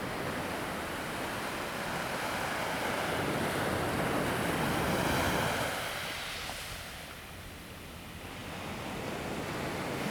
sound of the waves
Zoom H2n MS+XY +Sptial Audio